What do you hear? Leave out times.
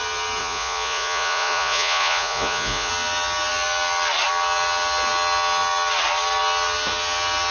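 Electric hair clippers with a guide-comb attachment running with a steady buzz while cutting hair.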